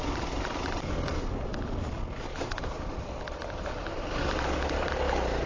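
Motorcycle riding over a rough off-road trail: the engine runs under a heavy low rumble that grows stronger about two-thirds of the way in, with scattered clicks and rattles throughout.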